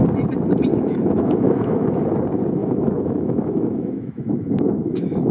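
Steady low rumbling outdoor noise with a few faint scattered clicks, starting abruptly just after the beginning.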